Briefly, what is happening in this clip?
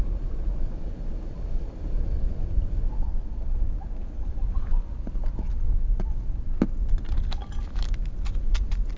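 Wind buffeting the microphone, a heavy low rumble that rises and falls in gusts.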